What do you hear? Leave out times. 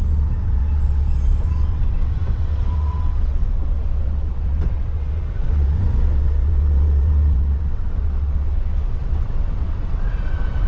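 Steady low rumble of a vehicle driving along town streets, with road and wind noise on the microphone.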